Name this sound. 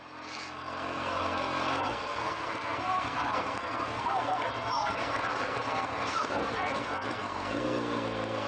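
motorcycle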